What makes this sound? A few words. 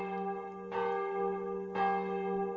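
church bell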